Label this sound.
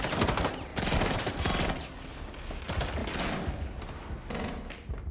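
gunfire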